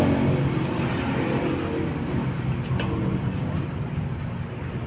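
A motor vehicle's engine rumble, loudest at first and fading away over a few seconds as the vehicle passes and recedes.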